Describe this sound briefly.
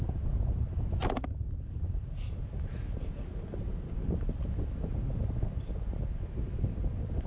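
Wind buffeting the microphone as a parasail rig hangs in the air, a steady low rumble.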